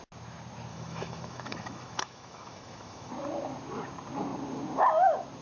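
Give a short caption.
Border terrier giving short whining yelps.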